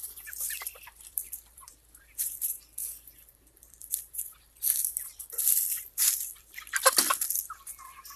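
Seven-week-old Red Ranger broiler chickens clucking and calling in short, scattered bursts, with rustling and crunching among them. One louder, sharp sound comes about seven seconds in.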